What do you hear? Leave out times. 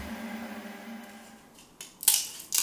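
Hard objects clicking, clattering and knocking in an irregular run, over a faint steady background noise.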